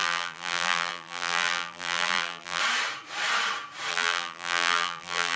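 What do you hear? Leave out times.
Moving parts of a forward-and-back monkey-bar exercise rig, worked steadily during a set.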